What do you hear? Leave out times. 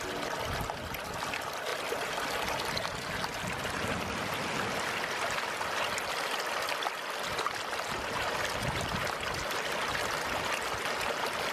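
Shallow river water running steadily over a sandy bed, a continuous, even rushing and trickling.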